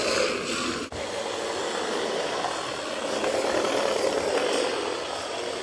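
Homemade RC car's small electric drive motor and gears whirring as it drives, its wheels rolling on a wooden floor, the sound swelling and easing as the car moves around. A brief break about half a second in.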